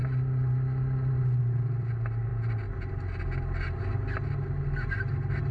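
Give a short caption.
Engine of a side-by-side UTV running as it drives a dirt trail, a steady loud drone whose pitch rises and falls a little with the throttle.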